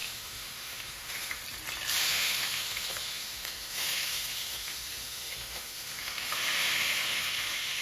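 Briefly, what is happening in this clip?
Potato rounds frying in olive oil in a stainless steel sauté pan, a steady sizzle that swells in surges each time a potato is turned over with metal tongs.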